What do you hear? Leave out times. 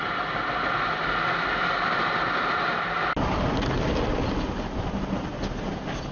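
Motorcycle riding at highway speed, engine running steadily under wind rush on a helmet-mounted camera.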